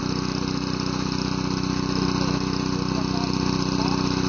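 Small gasoline engine of a hydraulic rescue-tool power unit running steadily.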